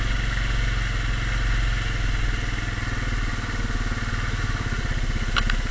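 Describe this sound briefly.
Honda Rubicon 520 ATV's single-cylinder engine running steadily while the quad wades through a creek.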